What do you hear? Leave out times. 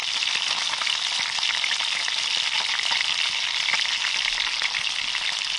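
Pieces of mackerel tuna sizzling and spattering in hot oil in a frying pan, stirred and turned with a wooden spatula.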